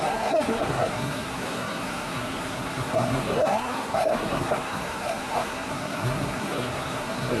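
Stepper motors of a QueenBee CNC router whining as they move the gantry through automatic probing moves: three moves, each a whine that rises and then falls in pitch as the machine speeds up and slows down. A faint steady hum runs underneath.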